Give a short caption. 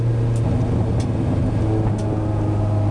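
Mazda Miata race car's four-cylinder engine heard from inside the stripped cabin.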